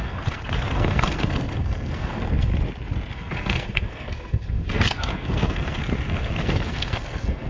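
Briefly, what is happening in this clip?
Wind buffeting the camera microphone over the rumble of a mountain bike riding fast down a dirt trail, with frequent sharp knocks and rattles as the bike goes over bumps.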